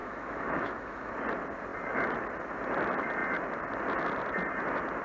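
AM radio static: a steady hiss from a radio's speaker while tuned to 1620 AM, with no clear program audio coming through.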